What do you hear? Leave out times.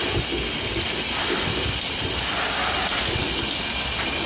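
Water spraying from a garden-hose nozzle onto potted plants and their leaves, a steady hiss of spray.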